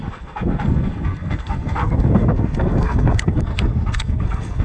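Dog running hard, heard from a camera strapped to its back: fast panting mixed with the quick, irregular thud of its paws on the dirt trail.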